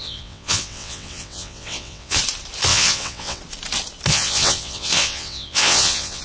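Machete chopping through brush and twigs in irregular sharp strikes, about eight in all, with dry leaf litter rustling between them.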